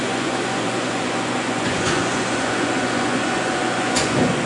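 Steady fan-like hum of a Hurco TM8i CNC lathe standing idle with its spindle stopped, with a faint click about three and a half seconds in.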